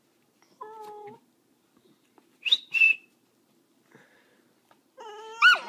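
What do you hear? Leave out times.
A puppy "singing" on command: drawn-out howls with a wavering, warbling pitch, with a couple of harsh barks early on and a short high whine later.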